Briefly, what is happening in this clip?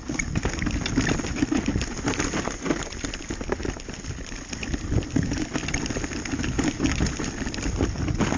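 Downhill mountain bike rattling and clattering over a bumpy snow-covered trail, with tyre rumble and wind rushing past a handlebar-mounted camera, louder and quieter in stretches.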